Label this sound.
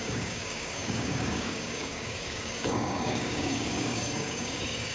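water tap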